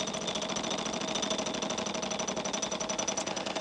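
A large game-show prize wheel spinning, its pointer flapper clicking rapidly over the pegs in a fast, even stream of clicks.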